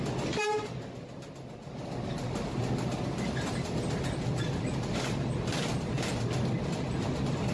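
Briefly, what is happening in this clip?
Scania K320IA bus engine and road noise heard from the driver's cab while driving, a steady low drone with occasional knocks and rattles.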